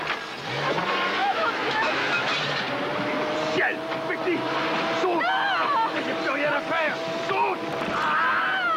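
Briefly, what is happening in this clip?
Camper truck's engine running while its tyres slide and crunch on gravel, the vehicle slipping over a drop.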